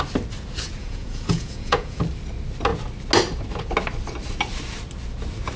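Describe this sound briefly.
Metal oil filter wrench clicking and clinking against the oil filter and engine underside as it is fitted and turned to loosen the filter. The clicks come scattered and sharp.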